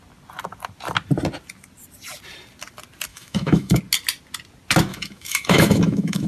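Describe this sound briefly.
Black vinyl electrical tape being pulled off the roll in short rasping rips and wound around a wire splice, among small clicks and rattles of handling the wires.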